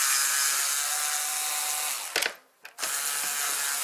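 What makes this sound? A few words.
power drill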